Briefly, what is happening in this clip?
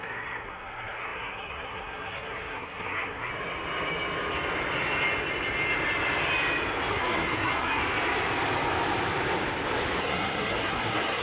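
Boeing 787-10's twin Rolls-Royce Trent 1000 turbofan engines at approach power as the airliner comes in low on final approach to land.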